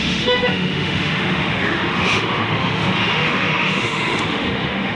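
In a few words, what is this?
road traffic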